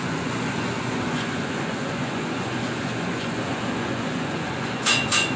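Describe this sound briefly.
Metal spatula clanking and scraping on a flat-top griddle while chopped paratha and egg fry.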